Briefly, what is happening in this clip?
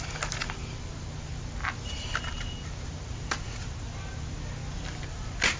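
Scattered clicks and knocks of plastic DVD cases being handled.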